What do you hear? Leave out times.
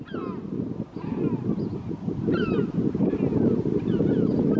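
Bald eagles calling.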